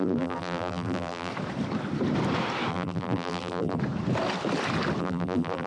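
Small waves slapping and splashing against a kayak's hull on choppy open sea, in uneven surges, with wind buffeting the microphone.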